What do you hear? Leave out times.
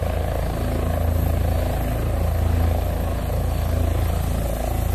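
Turbine helicopter running on the ground with its main rotor turning: a steady low beat of the blades under a thin, steady high whine.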